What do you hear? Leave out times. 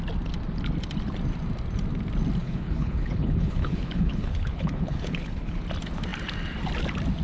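Wind buffeting the microphone in a steady low rumble, over water lapping close by, with scattered faint small clicks and knocks.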